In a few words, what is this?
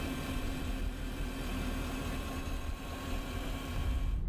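boat engine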